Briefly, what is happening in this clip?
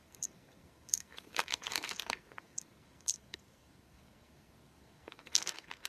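Clear plastic zip bags of acrylic beads crinkling as they are handled.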